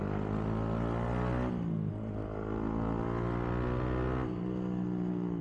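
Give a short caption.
Yamaha MT-15's 155 cc single-cylinder engine pulling through the gears from the rider's seat.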